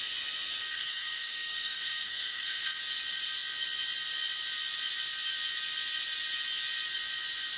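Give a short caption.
Metal lathe running, its spindle turning a metal bar as a carbide tool cuts it: a steady high-pitched whine.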